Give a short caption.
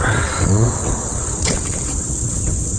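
Insects droning steadily at a high pitch.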